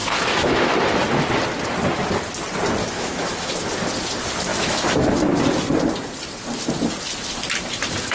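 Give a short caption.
Rain falling steadily.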